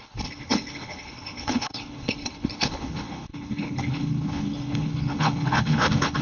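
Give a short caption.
A large knife striking a thick bamboo section.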